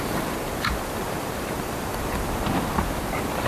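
A single sharp metallic click from a hunting gun's action as it is handled, about a second in. Near the end comes a short cluster of softer clicks and knocks as the gun is set down and gear is moved.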